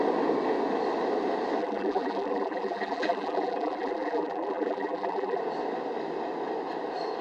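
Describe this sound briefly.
New York City Subway R68-series train running through the station.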